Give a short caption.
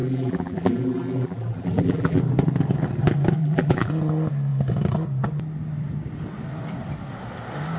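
Mitsubishi Lancer Evolution rally car's turbocharged four-cylinder engine revving hard on a gravel stage, its pitch climbing and dropping again and again through gear changes, braking and acceleration. Gravel scrapes under the tyres.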